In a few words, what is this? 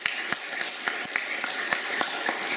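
applause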